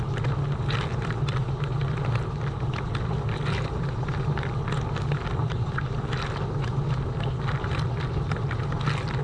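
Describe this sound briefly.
Frigidaire Gallery dishwasher in its wash cycle, heard from inside the tub: a steady low pump hum under water spraying from the spray arms and splashing against the racks and dishes.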